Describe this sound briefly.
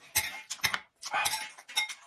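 Close-up eating sounds: slurping and chewing spoonfuls of rice and frozen tofu in broth, in quick irregular bursts, with a metal spoon clinking against a ceramic bowl.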